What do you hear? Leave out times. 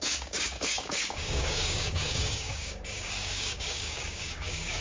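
Hand sanding of a surfboard's fiberglass around the fin boxes with P400 sandpaper on a sanding block, in quick back-and-forth strokes.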